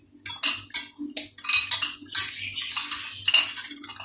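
Wire whisk stirring milk and cream in a stainless steel saucepan, its wires scraping and clinking against the pan in quick, irregular strokes.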